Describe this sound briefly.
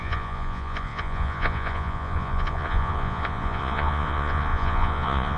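Wind rumbling on a helmet-mounted camera's microphone while cycling, with scattered small clicks and rattles.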